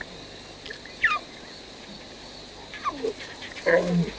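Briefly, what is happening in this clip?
Lion cubs and a lioness calling softly to each other: about six short calls, each sliding down in pitch, some high and thin, two of them lower and fuller. These are contact calls between a mother and her cubs as they meet.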